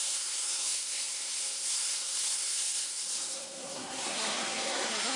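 Hiss of a hose-fed spray nozzle misting cleaning solution onto a wet rug. About three and a half seconds in it gives way to the steady motor hum of a single-disc rotary scrubbing machine brushing the foamed rug.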